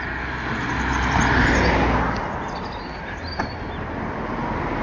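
Motor vehicle running with a steady low engine hum, and a swell of road noise that builds to a peak about two seconds in and then fades.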